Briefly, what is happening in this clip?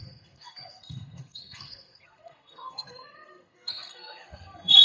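A basketball dribbled a few times on a hardwood gym floor, with short squeaks.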